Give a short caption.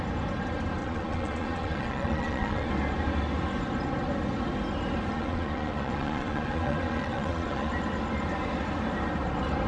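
Steady distant city traffic rumble.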